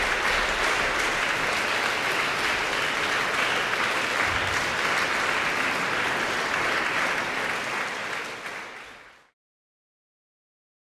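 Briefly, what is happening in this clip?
Concert audience applauding.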